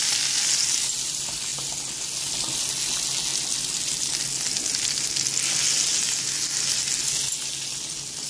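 Blanched green beans sizzling in hot oil with garlic in a grill pan: a steady, high frying hiss that dips slightly near the end.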